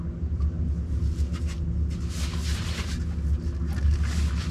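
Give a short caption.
Scattered clicks, knocks and rustling over a steady low hum.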